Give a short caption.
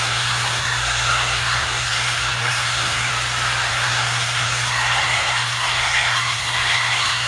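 Battery-powered Trackmaster toy trains running on plastic track, a steady whirring, buzzing motor noise.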